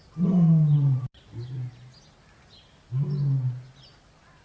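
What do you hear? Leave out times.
Tiger roaring.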